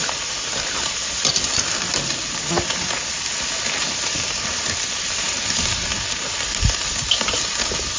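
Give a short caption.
Food sizzling steadily as it cooks, with scattered sharp pops and crackles.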